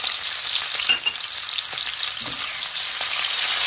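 Shrimp and whole boiled eggs frying in hot coconut oil in a pan: a steady sizzling hiss, with a brief louder crackle about a second in.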